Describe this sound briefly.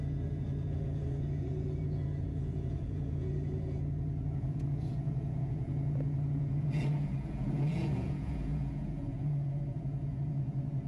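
1979 Chevrolet Camaro Z28's 350 V8 idling steadily, heard from inside the cabin.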